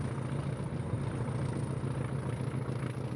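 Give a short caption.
Heritage diesel locomotive running.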